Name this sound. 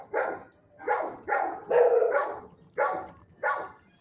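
dog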